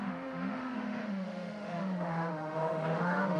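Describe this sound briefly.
Several Fiat race car engines running hard at full throttle, their pitches rising and falling over one another.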